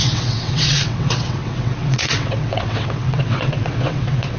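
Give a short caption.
Screw cap twisted open on a plastic bottle of carbonated Sparkling Ice.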